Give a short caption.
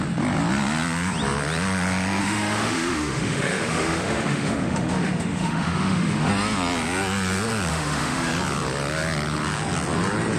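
Motocross dirt bike engines revving hard, their pitch climbing and falling again and again as the bikes accelerate and back off around the track, with more than one engine overlapping at times.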